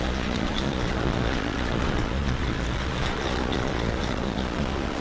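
Strong wind buffeting the microphone: a steady low rumble, with the wash of sea surf beneath it.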